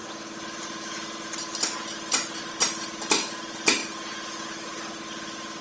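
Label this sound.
hammering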